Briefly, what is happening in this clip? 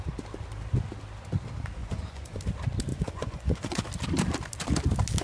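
Hoofbeats of a ridden white horse on the soft dirt of a riding arena: an uneven run of thuds and clops.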